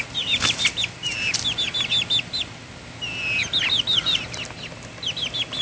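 Young Australorp and Cornish Cross chickens peeping: short runs of three to five quick, high peeps, repeated several times.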